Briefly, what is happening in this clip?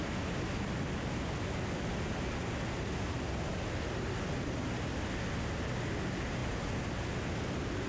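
Cirrus SR22 single-engine airplane in cruise flight: a steady, loud rush of engine, propeller and airflow noise, with a low drone from the six-cylinder Continental engine underneath and no change in pitch.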